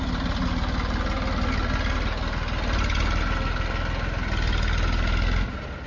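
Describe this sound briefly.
Heavy diesel engine of earth-moving or farm machinery running steadily.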